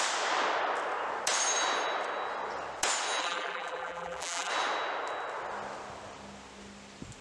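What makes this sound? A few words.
pistol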